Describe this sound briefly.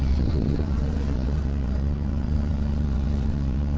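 Diesel bus engine running with a steady low drone, heard from inside the passenger saloon.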